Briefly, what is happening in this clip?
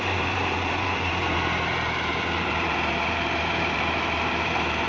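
Fiat 640 tractor's diesel engine running steadily under load, driving a wheat thresher.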